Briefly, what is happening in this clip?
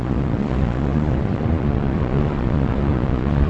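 Ocean surf breaking and washing in a steady wash of noise, with wind noise on the microphone.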